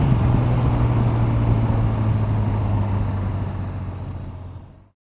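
Honda VFR1200X Crosstourer's 1200cc V4 engine running steadily on the move, with wind and road noise. The sound fades away over the last couple of seconds and then stops.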